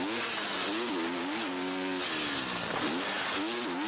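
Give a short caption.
GasGas motocross bike engine under hard riding, its pitch repeatedly climbing and falling as the rider works the throttle through the gears.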